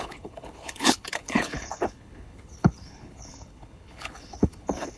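Dry leaves and twigs crackling and snapping in scattered sharp clicks as someone moves through forest undergrowth.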